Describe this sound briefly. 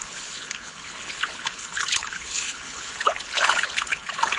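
Keep net being lifted and handled in shallow loch water: irregular splashes, with water trickling and dripping off the mesh. The splashes come in bunches.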